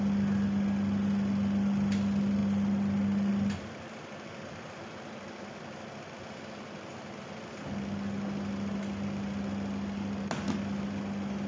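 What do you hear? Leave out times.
Semi-automatic washing machine motor running with a steady low hum.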